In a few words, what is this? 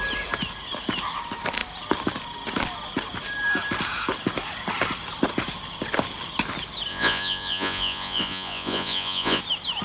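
insects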